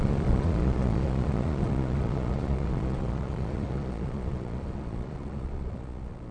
Hřbitov, Václavice, Provodov-Šonov, Czechia - Zvuk z vnitřku plechové konve před kostelem
Dějiště sněmu v r. 1068 a bitvy v r. 1866. Důležitá krajinná dominanta. Filiální kostel svatého Václava na Dobeníně / Václavicích. Od roku 1259 kostel označen jako farní, raně gotická stavba s klenutým presbytářem, kružbovými okny presbytáře a sanktuářem. V 16. století opodál kostelíka vznikla rustikální zvonice goticko-renesančního vzhledu. Na přelomu 18. a 19. století zřízena dřevěná kruchta, pravděpodobně v té době přestaveny i předsíň a sakristie a dnešní krov. Poté byl ohrazen hřbitov. Nahrávka ze zavěšené konve na zalévání květin na hrobech. poměrně silný vítr je slyšet v okolních stromech.
Severovýchod, Česko, 1 August